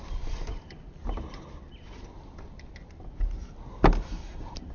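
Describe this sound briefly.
A metal spoon scraping the scales off a sucker fish clamped on a wooden scaling board, in repeated short strokes.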